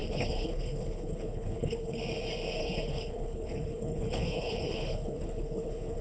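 Boat engine running with a steady hum, while a fishing reel under load whirs in short spells of about a second, twice, as the angler fights a large amberjack.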